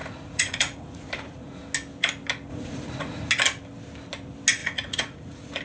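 Metal clinks and clicks of hand tools on a motorcycle front fork, coming in short irregular clusters, while the freshly oil-filled fork legs are being tightened up.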